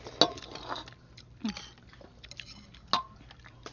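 Eating soup: metal spoons clinking against plates and a wooden ladle knocking in a steel serving bowl, with chewing between them. A few sharp, separate clinks, the loudest about half a second in.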